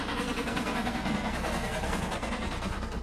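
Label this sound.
steam train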